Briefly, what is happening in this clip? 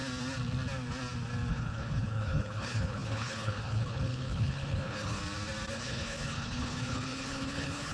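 Two-stroke off-road engine running under way, its pitch rising and falling with the throttle, with wind rushing over the microphone.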